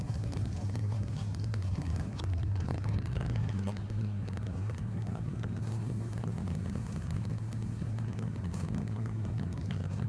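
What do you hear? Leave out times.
Mini excavator's diesel engine running steadily as it moves logs, with a few scattered knocks.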